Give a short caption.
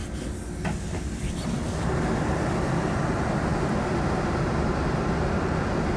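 Cabin noise of a KAMAZ-6282 electric bus on the move: a steady low rumble with scattered rattles and clicks.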